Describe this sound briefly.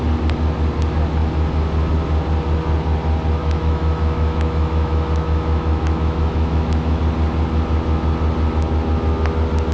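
Piston engine and propeller of a light single-engine airplane running steadily in flight, heard inside the cabin as a loud, even drone with a fast regular pulse.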